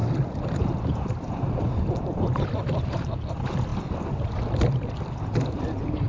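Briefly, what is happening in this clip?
Firm wind buffeting the microphone as a steady low rumble, with choppy sea lapping at the kayak and scattered small clicks.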